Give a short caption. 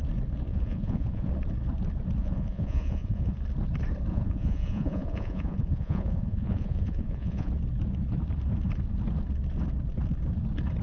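Loud, steady wind buffeting on the microphone and rumble from a mountain bike being ridden over a trail, with scattered knocks and rattles from bumps.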